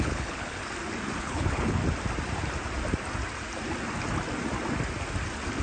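Steady rush of running water from a small stream. About five and a half seconds in it turns suddenly louder and more hissing.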